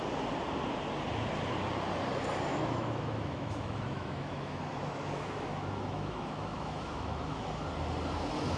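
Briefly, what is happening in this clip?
Emergency vehicle siren over street traffic.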